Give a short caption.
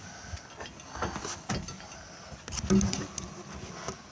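Scattered knocks, clicks and rustles from rummaging through furniture and handling the camera phone.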